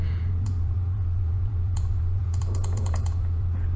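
Computer mouse clicking: single clicks under a second in and about two seconds in, then a quick run of about eight clicks, over a steady low electrical hum.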